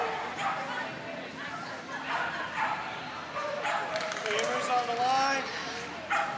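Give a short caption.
A Sheltie barking and yipping repeatedly, in short high calls, while it runs an agility course, with voices behind.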